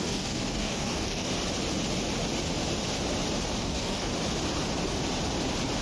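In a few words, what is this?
waterfall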